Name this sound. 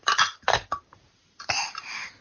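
toys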